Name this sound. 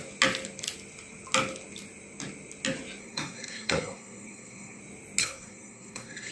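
spoon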